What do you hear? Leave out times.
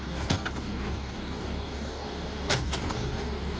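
Mack LE garbage truck's diesel engine idling steadily, with loud knocks and bangs as trash carts are dumped into its front carry can.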